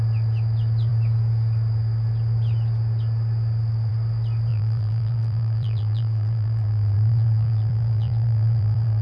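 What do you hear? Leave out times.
Young chickens peeping in short, scattered chirps over a steady high-pitched insect drone, with a loud steady low hum underneath.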